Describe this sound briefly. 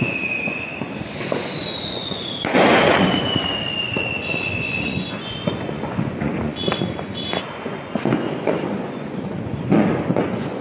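Fireworks and firecrackers going off at a distance: scattered bangs and crackles throughout.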